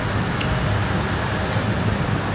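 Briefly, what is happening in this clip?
Steady background rumble and hiss, with a few faint clicks.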